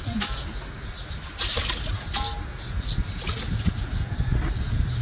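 Water splashing and dripping as handfuls of shredded banana flower are lifted and squeezed over a basin of water, with a few short splashes. A steady high-pitched insect drone runs behind it.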